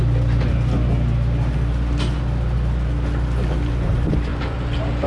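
Steady low drone of the party boat's engine running, with a few light knocks.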